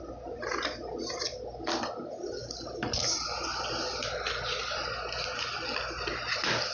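Cardboard-and-plastic blister packaging of a pocket knife being handled: crinkling, rustling and clicking, with one sharp crack near the end.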